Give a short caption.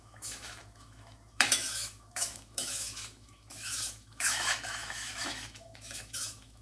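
A metal spoon stirring a thick potato curry in a stainless steel kadai, scraping and knocking against the pan in irregular strokes.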